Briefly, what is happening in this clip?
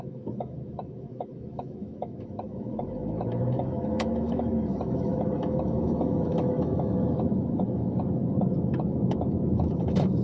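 Dump truck's diesel engine and cab.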